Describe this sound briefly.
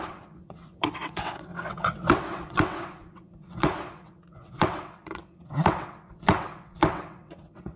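Kitchen knife chopping vegetables on a cutting board.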